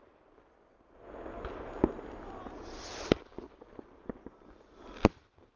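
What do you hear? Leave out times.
New Year's fireworks: rockets and firecrackers going off, many sharp bangs at irregular intervals, some in quick runs, with hissing and crackling between.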